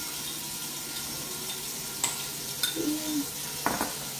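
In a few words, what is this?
water tap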